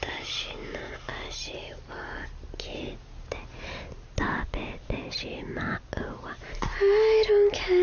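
A woman whispering softly close to the microphone, with a few sharp clicks around the middle. About a second before the end her voice turns into soft voiced singing on a few held notes.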